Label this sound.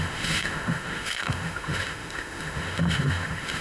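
water splashing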